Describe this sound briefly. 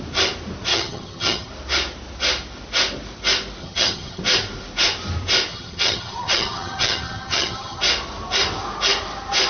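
Kapalabhati pranayama breathing.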